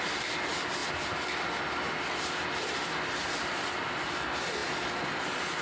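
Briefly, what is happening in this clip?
Knit-gloved hand rubbing Xpel tint film down onto a car tail light lens in repeated scratchy strokes, over a steady background hiss.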